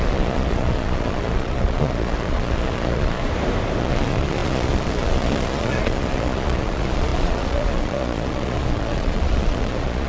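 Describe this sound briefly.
Ocean surf breaking and washing around jetty rocks, with wind buffeting the microphone as a steady low rumble.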